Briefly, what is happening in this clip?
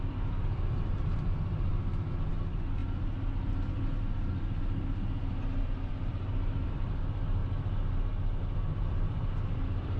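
John Deere 6530 tractor's diesel engine running steadily, heard from inside the cab.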